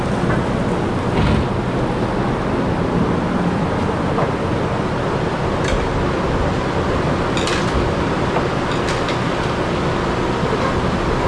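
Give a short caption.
A steady rumbling hum, with a few light clicks and clinks scattered through it.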